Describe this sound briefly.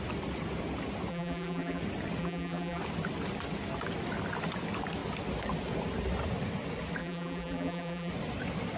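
A shallow river running and trickling steadily.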